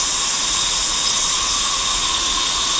ACC being thrown in water: This is a multi-purpose sound. Created by throwing an ACC tablet into water, clear bubbles can be heard. A strong fizzing sound is very prominent. It sounds like champagne being poured if you would listen to it closely, or a fizzy drink, even champagne. The bubbly sound of this effect gives it it's character. Recorded with the Zoom H6, Rode NTG.
OWI, fizzy, drinks, potion, chemical, carbonated, fizz, bubbles, bubbling, champagne